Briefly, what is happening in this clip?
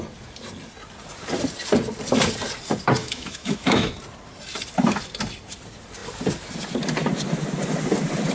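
Scattered clicks, taps and clinks of hand tools against metal car parts, in irregular clusters with stretches of silence between.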